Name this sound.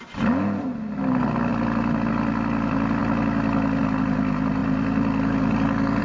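car engine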